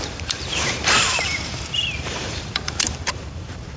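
Two sharp clicks about two and a half seconds apart, with a few lighter ticks after the second, from a Shimano Calcutta 50B baitcasting reel being worked during a cast and retrieve.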